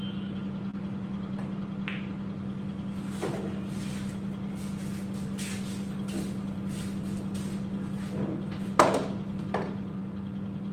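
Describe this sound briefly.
A steady low mechanical hum in a pool hall, with a few sharp clicks of pool balls and cue.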